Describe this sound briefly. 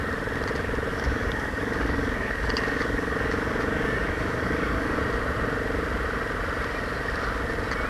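Enduro dirt bike engine running steadily at low revs while riding through snow, with scattered small clicks.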